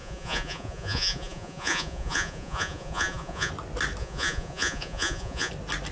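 Roasted brinjal being mashed fine, a utensil tapping through the soft flesh against the surface beneath. A few faint taps early, then a steady run of short, quiet taps about two or three a second from about one and a half seconds in.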